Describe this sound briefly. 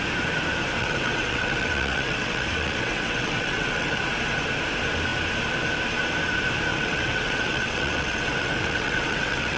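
Hanshin marine diesel main engine running in a ship's engine room: a steady, loud machinery drone with a constant high-pitched whine above it.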